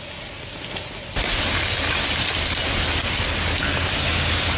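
Fresh leaves rustling and crackling as roasted chicken is picked apart on them by hand, with scattered small clicks. A sharp knock comes about one and a half seconds in, and the background is louder after it.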